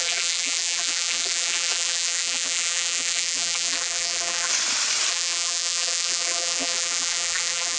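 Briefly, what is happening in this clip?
Small fish, onion and green chilli sizzling in hot oil in a metal pot while being stirred with a metal spatula, which scrapes and taps the pot a few times.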